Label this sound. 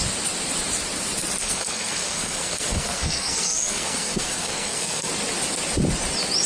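bird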